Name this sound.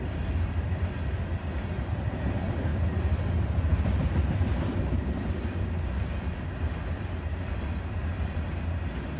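freight train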